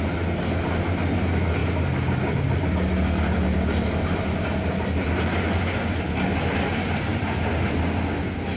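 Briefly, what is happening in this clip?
Steady low engine rumble of heavy construction machinery and street traffic, with scattered clanks and clicks over it.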